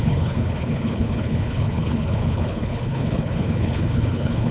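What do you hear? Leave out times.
Small Plymouth switcher locomotive's engine idling steadily with a low hum.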